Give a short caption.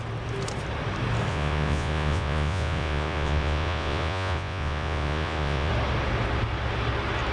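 Jet airliner's engines running, a steady low rumble with an even rushing noise over it that holds without change.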